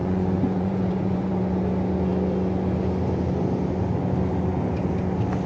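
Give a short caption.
A machine running with a steady, unchanging hum.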